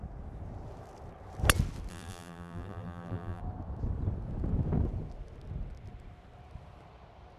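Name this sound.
golf driver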